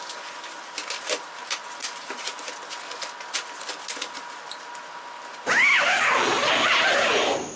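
Handling noise of a vinyl awning cover: a string of small clicks and rustles as the rolled awning is settled inside, then, about five seconds in, a loud rasp of about two seconds as the cover's long zipper is pulled shut.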